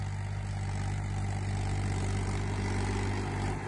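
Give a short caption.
Farm tractor's diesel engine running under load while it pulls a tine cultivator through tilled soil, its pitch rising and falling as the throttle changes.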